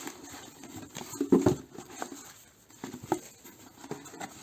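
Hands taking a coloring book and papers out of a cardboard box: soft rustling with a few short knocks of the items against the cardboard, the loudest about one and a half seconds in.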